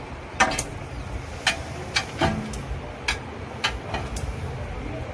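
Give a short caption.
A dog's claws clicking on a tiled floor as it steps in through a shop door.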